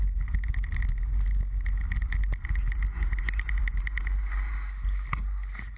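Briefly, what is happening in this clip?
Mountain bike riding down a rough dirt trail, heard from a camera mounted on the bike: heavy wind rumble on the microphone under a steady high buzz, with sharp rattles and knocks from the bike over the rough ground.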